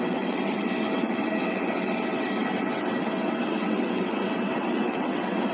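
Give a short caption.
Steady jet-turbine noise on an airport apron: an even rush with several steady whining tones over it, including a high thin whine.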